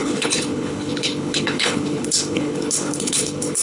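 Scattered light clicks and clinks of hands handling walnut shells on a china plate and of a steel pipe wrench being picked up and fitted onto a walnut half, over a faint steady hum.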